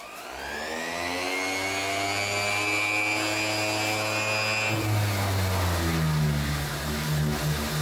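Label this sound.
orbital sander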